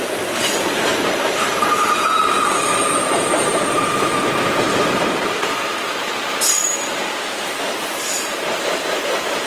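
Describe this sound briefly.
Double-stack intermodal freight cars rolling across a bridge: a steady rumble of steel wheels on rail with scattered clicks at the rail joints.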